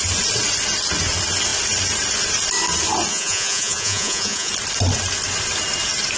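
Taro root slices deep-frying in oil in a metal karahi, a steady sizzle, with a slotted metal spoon stirring and clicking against the pan twice. The slices are fried like this to cut their sliminess.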